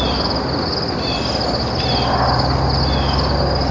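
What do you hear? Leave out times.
Evening insect chorus: a steady, fast-pulsing high trill with short chirps repeating over it, and a low rumble that comes and goes underneath.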